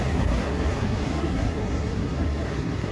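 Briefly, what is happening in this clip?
CSX freight train of autorack cars rolling past close by: a loud, steady rumble of steel wheels on the rails.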